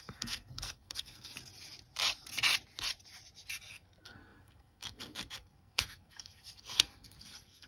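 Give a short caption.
Small injection-moulded plastic model kit part being rubbed on a hand-held UMP sanding stick: short, irregular scratchy strokes, cleaning up the nub where it was cut from the sprue.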